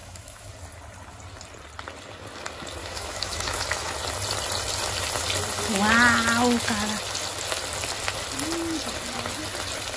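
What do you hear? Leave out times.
Sel roti, a ring of rice batter, sizzling as it deep-fries in hot ghee in an iron wok.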